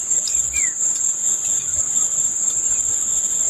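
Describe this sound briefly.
Steady high-pitched drone of insects in the forest.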